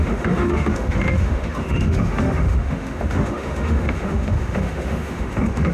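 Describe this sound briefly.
Swan pedal boat under way: a steady low rumble with irregular clicks and knocks, from the pedal drive and the paddle wheel churning the water.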